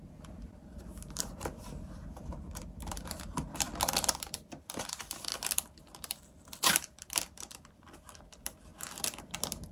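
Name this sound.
plastic packaging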